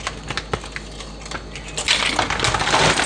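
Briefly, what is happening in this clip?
Tortilla chips being tipped and set out on a ceramic plate.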